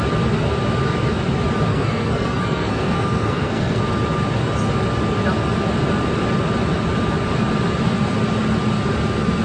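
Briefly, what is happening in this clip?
Airliner cabin noise in flight.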